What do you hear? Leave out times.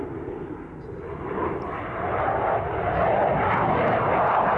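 Jet engine of a General Dynamics F-16AM Fighting Falcon (Pratt & Whitney F100 turbofan) during a display flight.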